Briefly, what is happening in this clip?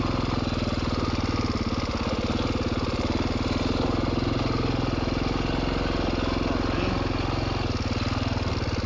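KTM four-stroke single-cylinder dirt bike engine running while being ridden.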